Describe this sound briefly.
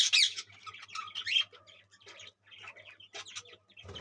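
Budgerigars chattering and chirping in irregular bursts.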